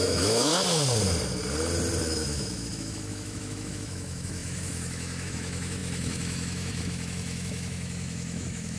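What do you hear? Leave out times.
Honda CB750F four-cylinder engine, bored out to 836 cc.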